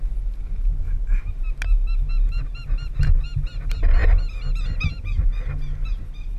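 A bird calling in a rapid run of short, repeated, honking notes, several a second, which stops near the end. Over it come a few sharp knocks and a rustle as the climbing gear and rope strike the aspen trunk, the loudest about halfway through.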